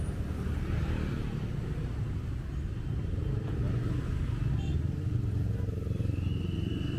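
Street traffic dominated by motorcycle engines, a steady low rumble. Near the end a steady high-pitched tone sounds for a little over a second.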